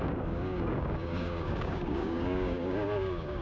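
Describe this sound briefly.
Several motocross bikes racing, their engines revving up and down and overlapping as the riders work the throttle.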